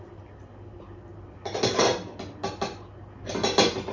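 Metal ladle clanking and scraping against a stainless steel stockpot, in two bursts of clatter, about two seconds in and again near the end.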